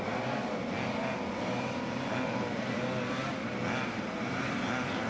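A pack of quarter-scale RC oval race cars' small two-stroke gas engines buzzing together as they lap, their pitch wavering up and down.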